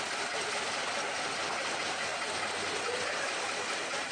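Small 15-inch gauge locomotive Da 1 running as it hauls open coaches slowly past, its engine mixed with the steady hiss and rumble of the train's wheels on the rails.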